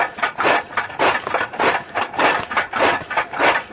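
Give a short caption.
Hand-turned chaff cutter chopping green fodder.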